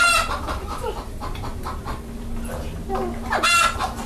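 Domestic chicken giving two short, high-pitched calls, one at the start and one near the end.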